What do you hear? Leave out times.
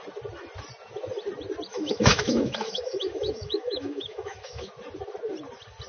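Pigeons cooing.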